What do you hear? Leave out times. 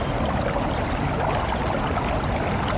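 Running water: the steady, even rush of a stream flowing, with no other sound standing out.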